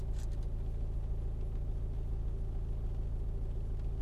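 A car engine idling, heard from inside the cabin as a steady low hum. A few faint clicks in the first half second come as the phone is set into the gravity vent mount.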